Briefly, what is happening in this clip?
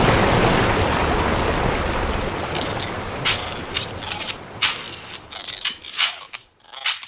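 Rushing water of a rocky mountain river, fading out steadily.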